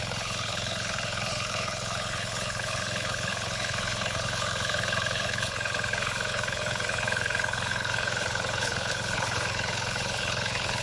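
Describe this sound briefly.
Engine of a walk-behind motor hoe (rotary tiller) running steadily while its tines till the soil.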